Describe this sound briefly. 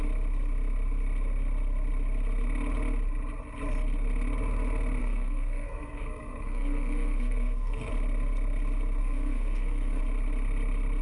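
Engine of an off-road vehicle driving through tall grass and brush, loud and rumbling, with stalks brushing against the vehicle.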